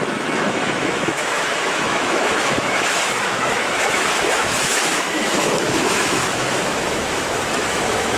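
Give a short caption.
Rushing, churning water of a river-rapids ride channel swirling around the raft, with wind buffeting the microphone.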